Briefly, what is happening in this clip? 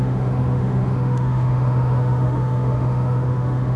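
Socata TB20's six-cylinder Lycoming IO-540 piston engine and propeller droning steadily in cruise flight, heard inside the cabin.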